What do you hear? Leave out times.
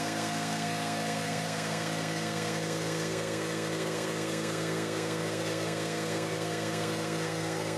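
The motor and pump of a small test gold dredge running steadily, a loud, even machine hum holding the same several tones throughout.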